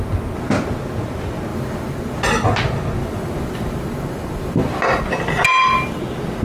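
Tableware clinking and knocking as dishes are set on a table: scattered light knocks of plates and cutlery, then one loud ringing clink about two thirds of the way through, followed by a couple of softer knocks.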